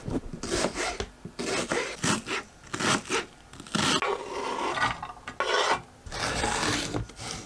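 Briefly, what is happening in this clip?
Kitchen work with irregular knocks and scrapes.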